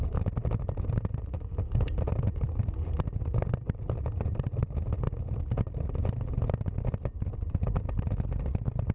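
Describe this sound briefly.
Honda Pioneer 500 side-by-side driving over a bumpy dirt trail: the engine runs steadily under load, with frequent knocks and rattles from the vehicle jolting over the ground.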